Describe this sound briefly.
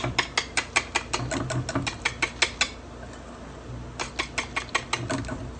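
Wire whisk beating batter in a glass bowl.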